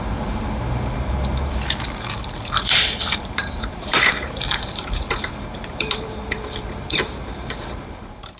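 Small sharp clicks and ticks in a glass bowl of warm syrup as a soaked gelatin sheet and vanilla extract go in. One sharp click about three seconds in is the loudest, with a second about a second later.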